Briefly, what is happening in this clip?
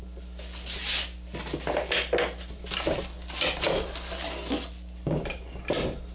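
Black-iron pipe clamps clanking and knocking as they are handled and shifted on the bench, with cardboard rustling as it is slid out from under them.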